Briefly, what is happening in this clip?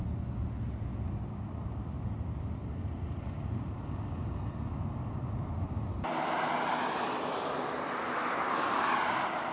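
Jet aircraft flying display passes overhead.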